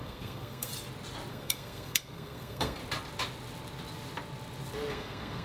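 Kitchen clatter: about half a dozen sharp, separate knocks and clinks of utensils over a steady low hum.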